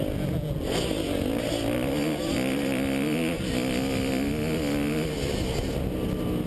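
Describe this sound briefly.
Motocross bike engine, heard from on the bike, revving hard and dropping back over and over as the rider works the throttle through the track, its pitch rising and falling again and again.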